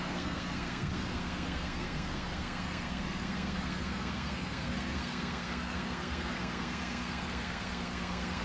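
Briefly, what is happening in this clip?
Grow-room fans running: a steady airy rush with a constant low hum underneath.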